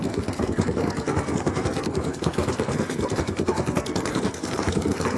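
Paintball markers firing rapidly and continuously, overlapping strings of shots making a dense, unbroken rattle.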